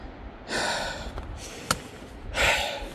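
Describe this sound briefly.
A hiker breathing hard from climbing a steep trail.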